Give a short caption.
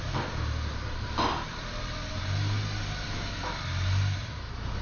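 Suzuki Carry mini truck's small three-cylinder engine running as the truck is driven, a steady low rumble that rises and falls a little.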